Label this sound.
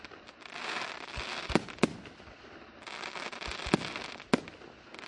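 fireworks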